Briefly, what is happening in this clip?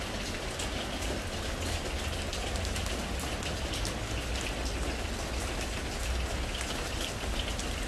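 Steady spring rain falling on a pressure-treated wooden deck: a dense, even patter of drops.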